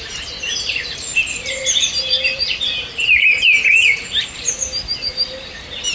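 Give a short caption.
Birds chirping and singing.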